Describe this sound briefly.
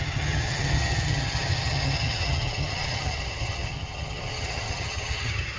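Electric drive motor and gearbox of a homemade remote-control model tractor whirring as it pulls a small cultivator through sand, the pitch wavering under load.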